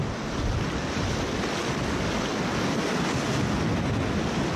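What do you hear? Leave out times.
Whitewater rapids rushing and splashing around a kayak in a constant, heavy roar of water, with wind buffeting the microphone.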